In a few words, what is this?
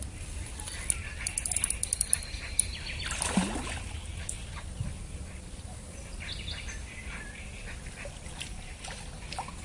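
fishing reel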